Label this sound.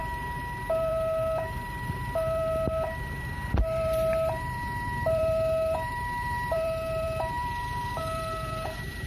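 level crossing siren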